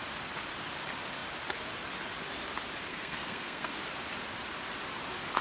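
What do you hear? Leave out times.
Steady rushing noise of a waterfall's falling water, with a few faint scattered clicks.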